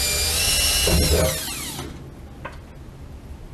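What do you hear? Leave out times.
Cordless drill boring holes in a truck-bed swing-out toolbox.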